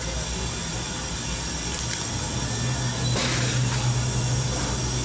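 Steady background hum, with one sharp crunch about three and a half seconds in as a bite is taken into a fried chicken sandwich topped with crunchy Cheetos.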